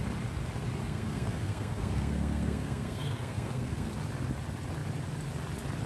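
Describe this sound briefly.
Heavy rain falling steadily on a wet concrete street and pavement, a constant hiss with a low rumble underneath.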